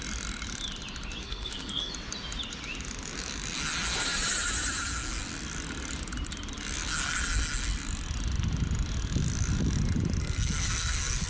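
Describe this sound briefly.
Spinning fishing reel being handled and wound, its mechanism ticking, with birds calling now and then.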